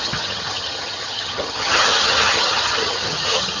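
Spice-rinse water poured into hot mustard oil and frying spice paste in a kadai: a loud, steady sizzle and hiss, swelling again about two seconds in.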